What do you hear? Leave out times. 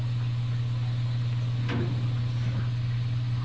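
Empire RH-35 vented natural gas heater being lit.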